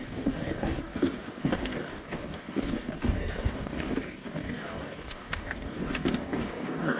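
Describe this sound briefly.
Mountain bike rolling down a dirt trail, with tyres running over the ground and the chain and frame clattering in quick, uneven knocks over bumps.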